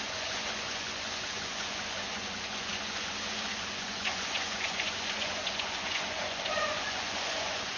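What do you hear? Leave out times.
Concrete mixer truck running steadily with its drum turning while wet concrete slides down the discharge chute with a continuous rushing sound, and scattered short scrapes and clicks of hand tools working the concrete.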